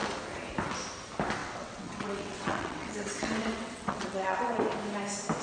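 Footsteps on a tile floor, a steady walking pace of about one and a half steps a second, each step a sharp tap.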